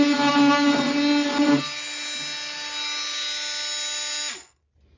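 Oscillating multi-tool with a carbide grout-removal blade buzzing as it scrapes paint off wood. About one and a half seconds in it drops to a quieter, lighter buzz, then stops suddenly near the end.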